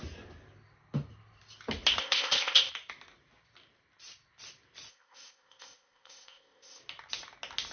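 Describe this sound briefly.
Aerosol spray-paint can hissing in bursts: a longer blast.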